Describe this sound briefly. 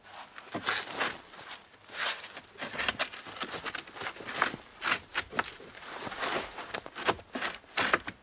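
Close, irregular rustling and crunching with many sharp cracks and snaps, like spruce branches and snow being handled during shelter building.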